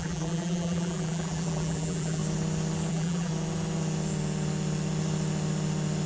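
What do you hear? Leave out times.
Multirotor drone's electric motors and propellers humming steadily, heard from the camera on board.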